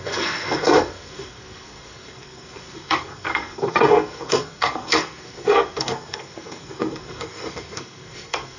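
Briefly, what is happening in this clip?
Irregular metal clicks, knocks and scraping as small steel parts and tools are handled and set down on a pillar drill's table and machine vice while holes are tapped 8BA.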